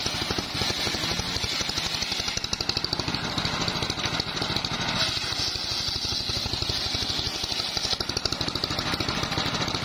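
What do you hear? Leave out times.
Homemade engine-driven table circular saw ripping mahogany boards.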